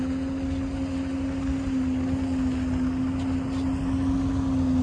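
Motorboat engine running steadily out on the lake, a constant hum whose pitch eases slightly lower near the end.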